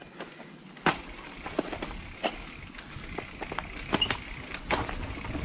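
Mountain bike rolling down a dirt forest trail. After a sharp knock about half a second in, tyre noise and a low rumble set in with many clicks and rattles from the bike, growing louder as it picks up speed.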